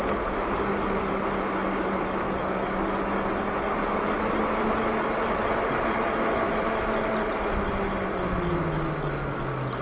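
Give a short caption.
Electric motor of a moped-style e-bike whining under way.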